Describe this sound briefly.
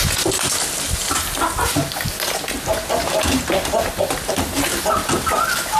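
Puppies suckling from a lying dog, with rapid wet smacking clicks throughout.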